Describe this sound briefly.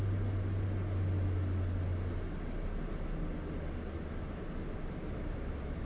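Scania DC9 230 hp diesel engine of a Scania K230IB coach running on the move.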